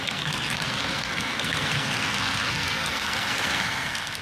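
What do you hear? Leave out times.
HO scale model train running along the track close by.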